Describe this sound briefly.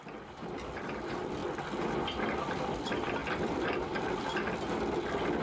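Home-built coal stoker feeder of a central-heating boiler running: its motor and belt drive turning the feed mechanism with a steady mechanical whirr and fine clatter.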